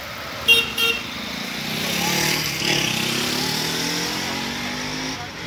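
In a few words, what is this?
road traffic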